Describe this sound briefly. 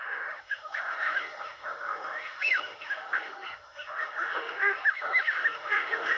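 Two short harsh calls from a female American wigeon flying overhead.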